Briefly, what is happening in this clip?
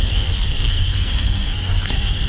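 Wind rumbling on the microphone over open water.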